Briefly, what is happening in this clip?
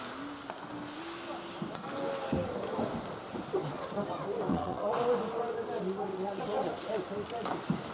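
Indistinct voices of spectators and players calling out, echoing in an indoor ice rink, with scattered clacks of sticks and puck on the ice.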